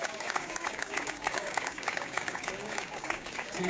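Audience applauding: many hands clapping in a dense, irregular patter, with voices underneath, easing off as a man starts speaking again near the end.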